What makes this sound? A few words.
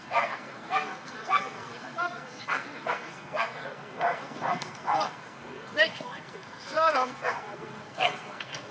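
dog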